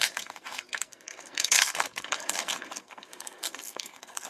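Clear plastic shrink-wrap packaging crinkling and crackling as hands pull and peel it, a rapid irregular string of crackles, loudest about two seconds in.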